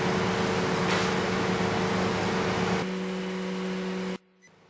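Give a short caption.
Haas TM-1 CNC vertical mill running as it machines a wooden block with a small drill bit: a steady hum with a whine under a hiss of machine noise.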